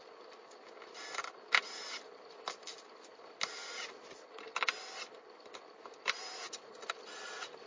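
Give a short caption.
Furniture-assembly handling sounds.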